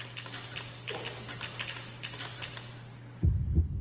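Typewriter keys clacking in quick, irregular runs over a steady low hum. About three and a half seconds in, the typing stops and a loud, deep double thud comes in.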